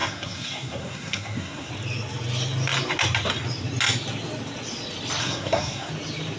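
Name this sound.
ladle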